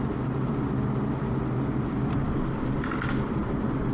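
A few computer keyboard clicks, a short cluster of them about three seconds in, over a steady low hum.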